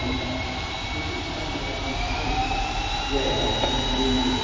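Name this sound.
RC helicopter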